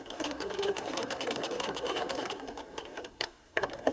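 Bernina sewing machine stitching a narrow basting seam at a fast, even stitch rate, faint, stopping about three-quarters of the way through, followed by a few separate clicks.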